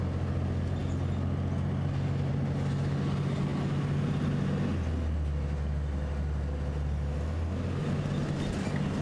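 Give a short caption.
Cummins ISC diesel engine of a 2002 Blue Bird CS transit bus, heard from inside the bus while driving. The engine note changes pitch in steps several times as the Allison B400R automatic transmission shifts.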